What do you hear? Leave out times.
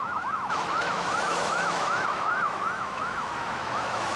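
Emergency vehicle sirens.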